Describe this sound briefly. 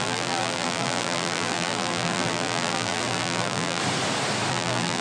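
Floodwater from the overflowing Rahway River rushing across a flooded street, a steady even rush of water.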